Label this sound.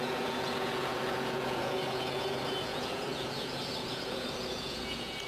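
traffic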